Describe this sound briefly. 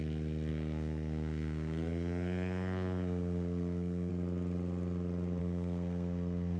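Single-engine light aircraft's piston engine and propeller running at high power.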